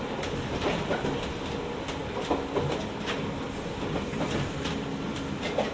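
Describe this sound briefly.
Jōmō Electric Railway 700-series electric train (ex-Keiō 3000 series) running between stations: wheels clicking over rail joints over a steady hum and rumble.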